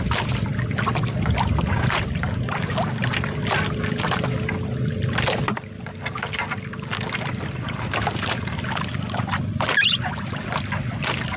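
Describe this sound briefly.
Wet fishing net hauled by hand over a boat's bamboo and wooden side rail, with frequent sharp knocks and taps against the rail and water dripping and sloshing.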